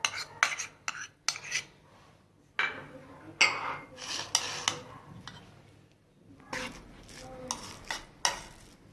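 Steel spoon stirring boiled potato chunks and greens in a bowl: irregular clinks, taps and scrapes of the spoon against the bowl, coming in clusters.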